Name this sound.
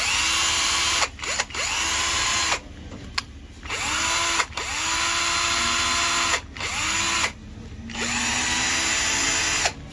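cordless drill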